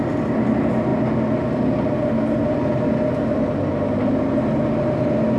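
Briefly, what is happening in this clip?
Mercedes-Benz Citaro's OM 457 hLA straight-six diesel idling while the bus stands still.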